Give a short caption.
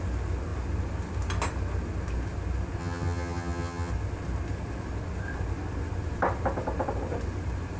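A few clatters of a wooden spatula and a sauce bottle against a steel wok and the stovetop.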